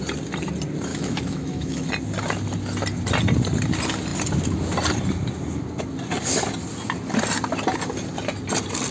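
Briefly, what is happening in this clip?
An engine runs steadily under frequent sharp clicks and clatters.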